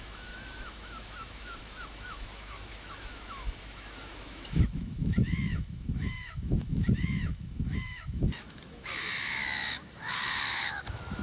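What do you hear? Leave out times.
Birds calling over the mudflats.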